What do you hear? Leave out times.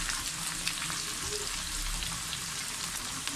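Thinly sliced red onion deep-frying in sunflower oil, a steady hiss of sizzling with fine crackles throughout. This is the early stage of frying onions for a biryani's fried-onion garnish: the slices are still pale and giving off moisture, not yet browned.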